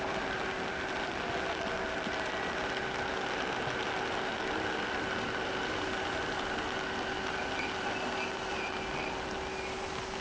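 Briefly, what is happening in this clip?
Steady rain falling around a railway station, with a constant hum and the faint electric whine of Keihin-Tohoku Line commuter trains' motors.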